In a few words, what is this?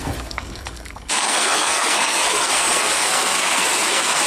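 stream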